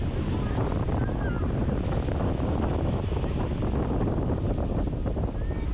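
Strong wind buffeting the microphone over the steady wash of surf breaking on a sandy beach.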